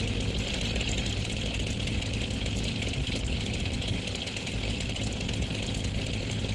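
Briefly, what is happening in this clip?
Portable sawmill running loud and steady while it saws a log.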